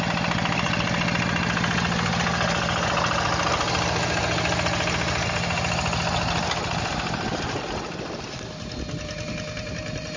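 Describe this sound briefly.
Two-wheel hand tractor's single-cylinder diesel engine chugging steadily under load while ploughing a flooded rice paddy.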